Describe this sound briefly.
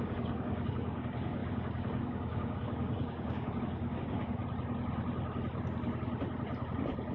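Diesel engine of a long-reach demolition excavator running steadily.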